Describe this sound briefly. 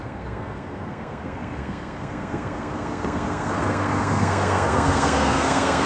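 Engine noise of something passing by.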